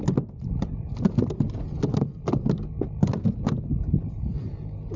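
Irregular knocks and thumps on a plastic kayak's deck as a freshly landed flounder and the landing net are handled, thickest over the first four seconds, over a steady low rumble of wind on the microphone.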